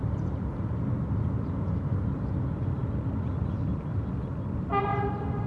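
Low, steady rumble of trains crossing a steel truss railway bridge. Near the end a horn sounds one steady note.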